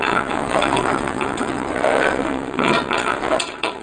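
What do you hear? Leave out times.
Wooden spoon scraping and knocking against a frying pan as honey-coated struffoli are pushed out onto a plate, with many small clicks throughout.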